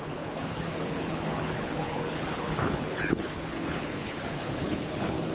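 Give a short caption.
Boat engines running with a steady low hum over the rush of waves and wind noise on the microphone.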